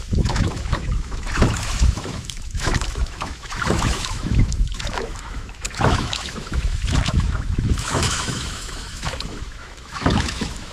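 Small rowboat being rowed: oars pulling through the water in repeated surges, with water splashing and lapping around the boat, and wind rumbling on the microphone.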